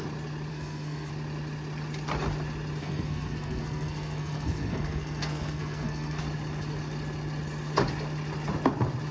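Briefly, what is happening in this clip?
Freightliner M2 garbage truck with a NewWay Viper rear-loader body running with a steady diesel hum.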